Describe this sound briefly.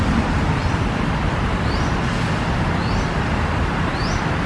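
Steady road-traffic rumble from passing cars and buses, swelling and easing. Faint, short high-pitched bird calls come through now and then.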